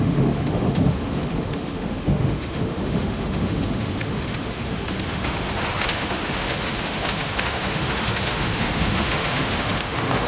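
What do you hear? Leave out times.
Thunder rumbling in long rolling swells under falling rain.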